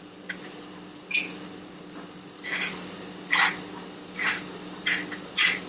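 A light ringing clink of a metal fork against a glass bowl about a second in, then dry breadcrumbs rustling and crunching in about seven short bursts as a hand presses and rolls a batter-coated macaroni cheese ball through them on a steel plate.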